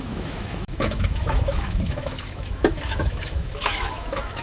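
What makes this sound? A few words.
spatula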